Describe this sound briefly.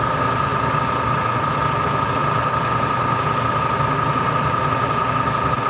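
Small electric motor of an airbrush painting setup running with a steady hum and a high whine.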